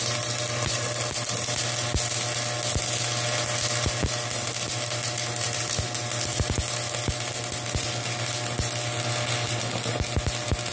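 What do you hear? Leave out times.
Stick (shielded metal arc) welding on steel.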